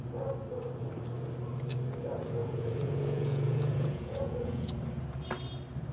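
A steady low rumble, like an engine running nearby, that grows louder for about a second just past the middle and then falls back, with scattered small clicks and smacks of shrimp being eaten by hand.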